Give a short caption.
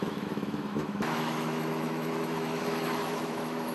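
Tuk-tuk engine running on the move.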